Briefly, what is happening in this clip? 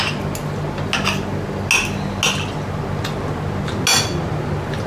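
Spoon and fork clinking and scraping on a plate while eating, with a dozen or so short sharp clinks scattered irregularly, over a steady low hum.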